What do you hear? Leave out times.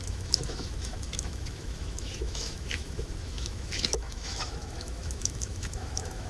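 Rain falling on and around the camera: a steady low rumble with many scattered sharp ticks of drops striking it.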